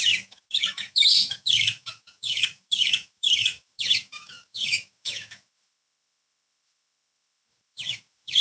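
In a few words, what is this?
bird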